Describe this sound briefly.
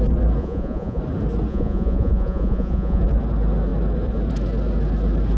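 Steady rumble of a moving road vehicle, tyre and engine noise heard from inside the cabin.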